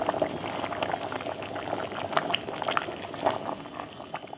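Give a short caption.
Liquid boiling.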